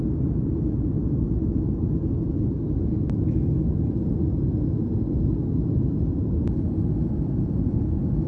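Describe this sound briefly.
Steady low rumble of engine and airflow noise inside the cabin of a Boeing 737-500 in flight.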